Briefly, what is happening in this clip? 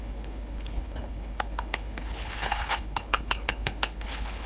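Metal spoon clicking and scraping against a fine-mesh stainless sieve, pushing powdered sugar through into a glass bowl.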